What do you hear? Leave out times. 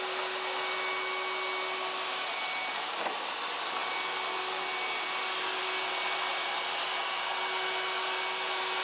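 Wet-and-dry shop vacuum used as a dust extractor for a diamond core drill, running steadily with a constant hum under its rushing air.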